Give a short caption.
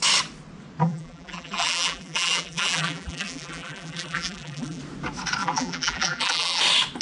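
Irregular short scraping and rubbing noises from hands working a wire inside an amplifier chassis.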